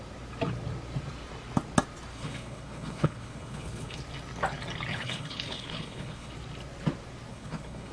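Tempura flour tipped from a plastic measuring cup into a bowl, with a few light knocks of the cup, then water poured in from the cup, a short trickle into the flour about halfway through.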